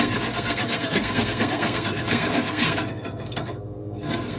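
A slightly wet metal scouring pad scrubbing hardened grease splatter off the stainless steel inner wall of an Emeril Lagasse Air Fryer 360, in rapid rasping strokes. The scrubbing eases off briefly about three seconds in, then resumes near the end.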